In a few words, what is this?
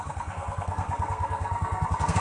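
motorcycle engine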